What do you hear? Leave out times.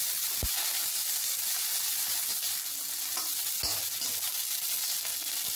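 Dried red chillies frying in hot oil in a steel kadai, sizzling steadily with scattered crackles and pops.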